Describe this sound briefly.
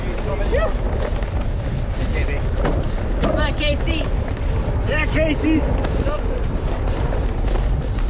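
Steady wind rumble on the microphone of a camera riding on a mountain bike at race speed, mixed with the rolling noise of knobby tyres on gravel and grass.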